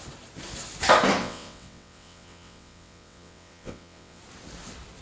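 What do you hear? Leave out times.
Handling noises from fitting a car headliner and its listing rods.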